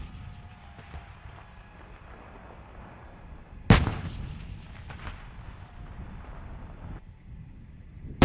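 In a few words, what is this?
howitzer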